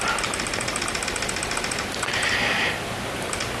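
Computer keyboard clicking in a fast, even run, as photos are stepped through one after another. The clicks stop about three seconds in.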